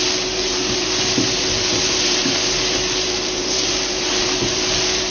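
Chopped onion and vegetables sizzling gently in oil in a non-stick kadai, a soft steady hiss with a few light scrapes of a wooden spatula stirring. A steady hum runs underneath.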